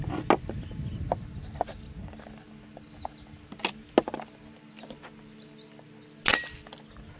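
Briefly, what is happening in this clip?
Ryobi nail gun firing nails into plywood birdhouse panels.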